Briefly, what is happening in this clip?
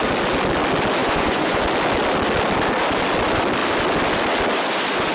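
Atlas Oryx helicopter in flight, heard from the open cabin door: a loud, steady roar of its engines and rotor mixed with wind buffeting the microphone.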